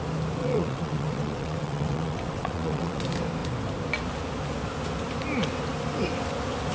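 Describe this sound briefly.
Honeybees of a queenless colony buzzing steadily around the open hive. It is a constant low hum of many wingbeats, with no let-up.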